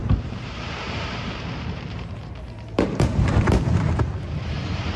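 Aerial fireworks shells bursting: a cluster of sharp bangs right at the start, another cluster about three seconds in, and a hissing crackle between them.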